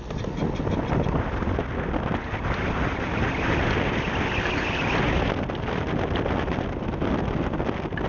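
Wind buffeting the microphone of a side-mounted GoPro on a moving Kaabo Wolf King GT electric scooter, mixed with the rumble of its tyres on asphalt. The noise swells sharply right at the start and then stays loud and steady.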